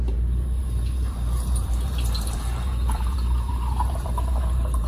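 Water running from a lab sink faucet into a small glass beaker, the filling sound rising in pitch over the last couple of seconds as the beaker fills.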